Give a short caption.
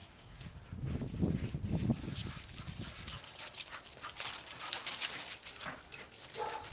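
A small black terrier playing with a plush penguin toy on crusty snow: scattered crunching steps and scuffles, with short dog sounds now and then.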